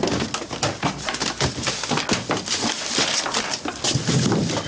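Rummaging through shelves: box files and books being pulled out and shifted, a busy, unbroken run of knocks, clatters and rustles.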